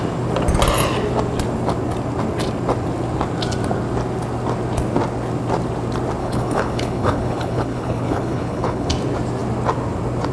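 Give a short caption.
Close-miked chewing of a spoonful of bibimbap mixed with vegetables and radish.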